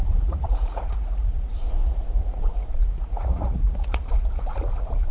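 Wind buffeting the microphone in a steady rumble, with short splashes from a hooked trout at the water's surface, most of them about three to four seconds in.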